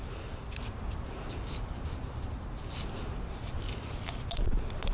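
Hands scraping and rustling through soil inside an earthenware pot, then a few sharp clicks and knocks about four and a half seconds in.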